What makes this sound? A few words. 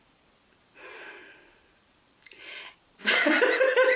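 laughter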